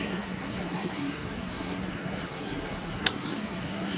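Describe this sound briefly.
Birds calling in many short, high chirps over a steady background hiss.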